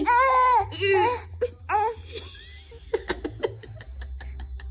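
A baby making short, high-pitched squealing vocal sounds, each rising and falling in pitch, for the first two seconds or so, followed by a quick run of light clicks.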